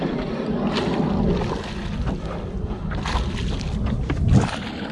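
Wind buffeting the microphone over lapping water, with splashes as a hooked flounder thrashes at the surface beside the boat, and a single thump about four and a half seconds in.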